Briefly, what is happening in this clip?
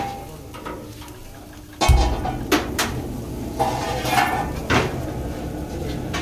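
Metal clinks and knocks of cooking utensils and a wire grill rack, about half a dozen sharp strikes over a steady noisy background.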